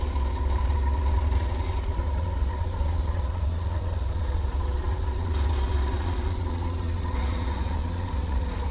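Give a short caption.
The engine of an LPG-fuelled Daewoo G20SC forklift runs steadily while the truck works.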